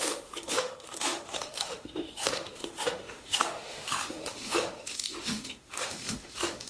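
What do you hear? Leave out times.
Close-miked eating: a person biting and chewing food, with many irregular crunchy clicks throughout.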